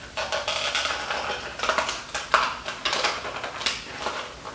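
Long fingernails clicking and scratching on a small cardboard product box while prying at its sealed flap: a run of irregular small clicks, taps and crinkles.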